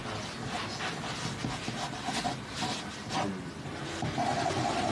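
Pencil scratching across paper in quick sketching strokes. About four seconds in, a louder steady rushing noise with a faint wavering hum comes in over it.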